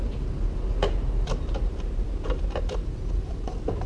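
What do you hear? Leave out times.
Light, irregular clicks and taps of a hand screwdriver turning a small screw into a garage door opener's logic board and its plastic mount, over a low steady hum.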